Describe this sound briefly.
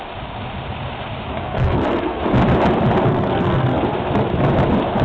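Squall of wind and rain on a moored sailboat.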